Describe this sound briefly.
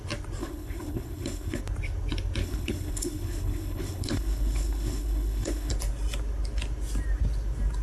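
Small sharp clicks, taps and scrapes of precision tools and parts inside an iPhone 14 Pro: a tri-wing screwdriver on tiny bracket screws, a plastic spudger unclipping the battery connector, and parts set down on a mat. The clicks are scattered and irregular.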